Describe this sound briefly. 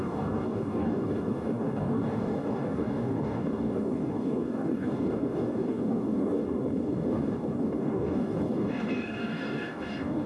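Railway works drezine running along the rails, a steady rumble of engine and wheels on poorly kept track.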